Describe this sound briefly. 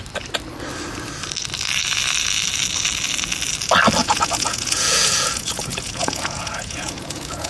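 Hands tearing apart grilled pig intestine on a flat stone slab.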